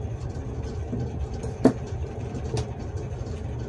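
Scissors snipping at embroidery thread: one sharp click about two seconds in and a softer one about a second later, over a steady low hum.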